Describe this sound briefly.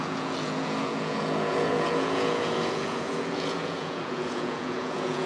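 Steady road traffic hum.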